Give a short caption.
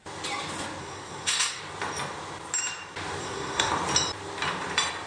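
Steel tool blanks and blacksmith's tongs clinking against each other and the furnace floor as they are loaded into a red-hot furnace for heat treatment.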